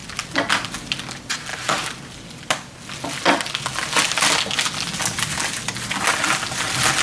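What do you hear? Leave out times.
Plastic shipping mailer and packing wrap crinkling and rustling as hands handle and open it, with irregular sharp crackles throughout.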